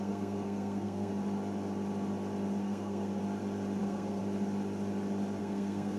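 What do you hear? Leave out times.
Hoover Optima OPH714D washing machine on its final spin, the drum turning at a steady speed with the motor giving a steady whine.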